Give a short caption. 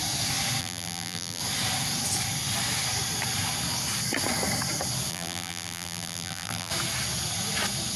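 Steady high-pitched drone of insects in the woods, with a few faint clicks and taps.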